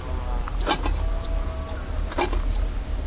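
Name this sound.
taps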